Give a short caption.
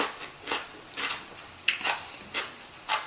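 A person chewing food close to the microphone.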